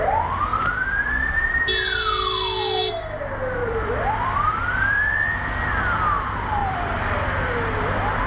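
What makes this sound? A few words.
siren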